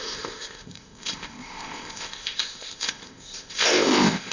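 Blue masking tape pulled off its roll in one loud rip of about half a second near the end, after light rustling and a few small clicks of gloved hands working around the engine.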